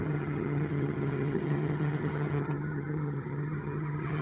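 Saab 2000's twin Allison AE 2100A turboprop engines turning six-blade propellers at low taxi power: a steady propeller drone with a strong low hum.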